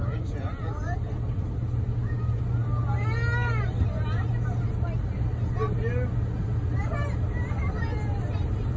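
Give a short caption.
Sydney Metro train running through a tunnel: a steady low hum and rumble, with people's voices chattering over it.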